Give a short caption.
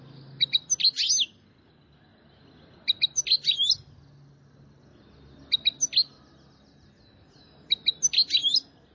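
A bird chirping.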